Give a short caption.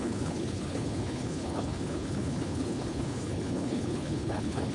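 Steady rushing of a fast, shallow river running over rapids, a constant low rush of water.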